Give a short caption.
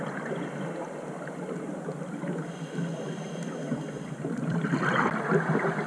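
Scuba diver breathing through a regulator, heard underwater.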